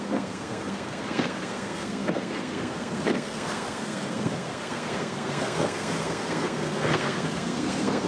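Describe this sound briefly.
Cigarette powerboat running at speed.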